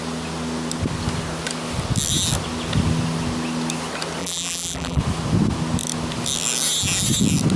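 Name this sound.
insect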